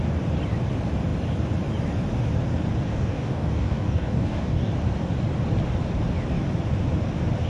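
Steady rushing of water pouring from a drainage outlet into a ditch.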